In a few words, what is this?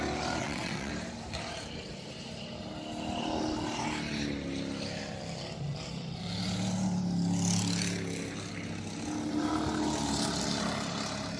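race car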